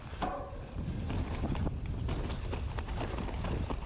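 Mountain bike riding down a rocky, rooty trail: wind buffets the microphone while the tyres, suspension and chain rattle and knock over rocks and roots in quick irregular clicks.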